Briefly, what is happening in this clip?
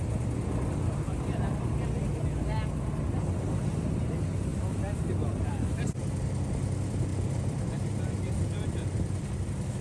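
Motorized tourist boat under way, its engine running steadily, with wind buffeting the microphone and water rushing past the hull.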